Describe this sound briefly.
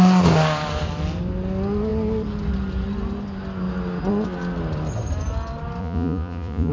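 Off-road race vehicles' engines on a dirt course. A race truck revs hard and passes close.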